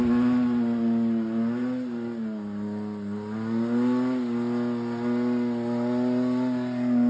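BMW N54 twin-turbo inline-six, swapped into a BMW 2002, held at high revs as the car spins its rear tyres and slides round in tyre smoke. The note climbs at the start, holds steady with slight wavers, and drops off just before the end.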